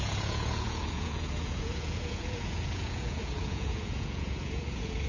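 Farm tractors' diesel engines running with a steady low rumble as the tractors drive past along a road.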